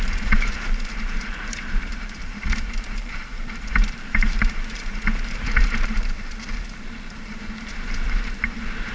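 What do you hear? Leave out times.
Mountain bike descending a rough dirt singletrack: a continuous low rumble of the tyres on dirt and rushing air, with frequent sharp knocks and rattles from the bike as it rides over roots and rocks.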